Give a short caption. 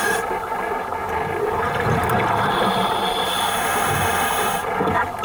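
Underwater sound of a scuba diver breathing through a regulator.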